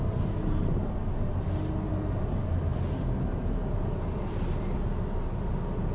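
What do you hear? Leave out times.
London double-decker-route bus driving between stops, heard from inside: a steady low engine and road rumble with scattered rattles and knocks from the bodywork and fittings.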